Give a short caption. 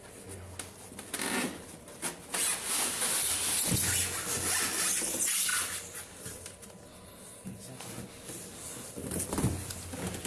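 Cardboard box and packing rustling and scraping as an electric scooter is lifted out of its carton.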